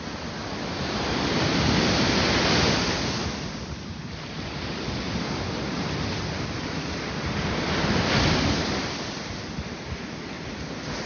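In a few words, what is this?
ocean waves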